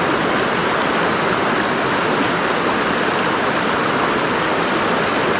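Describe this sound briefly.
Small mountain stream running fast over and between mossy boulders.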